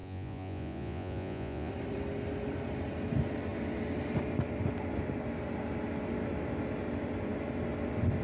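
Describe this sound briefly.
A vehicle engine idling.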